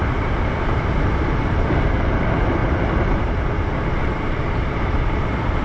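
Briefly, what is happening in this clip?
Wind rushing over the microphone of an electric bike riding at about 35 mph.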